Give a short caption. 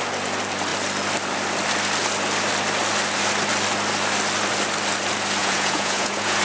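Wind rushing over the microphone and water noise from a boat moving on open water, slowly growing louder.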